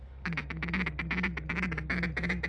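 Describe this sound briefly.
Dux Delrin double-reed duck call blown by mouth.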